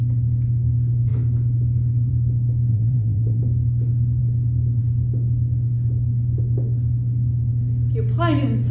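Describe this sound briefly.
A steady low hum throughout.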